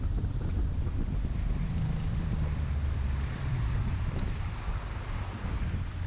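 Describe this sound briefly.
Bass boat running across a lake at speed: heavy wind buffeting the microphone over the steady hum of the outboard engine and water rushing along the hull.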